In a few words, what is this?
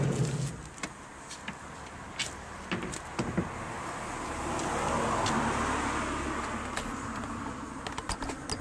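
sliding door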